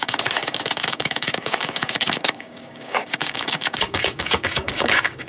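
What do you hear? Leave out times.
A deck of paper Lenormand cards being overhand-shuffled by hand.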